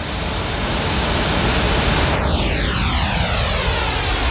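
Pink noise from two speakers playing the same signal, picked up by a microphone. About two seconds in, comb filtering sets in as the microphone moves off the centre line: sweeping notches give the noise a hollow, phasing sound that grows more pronounced.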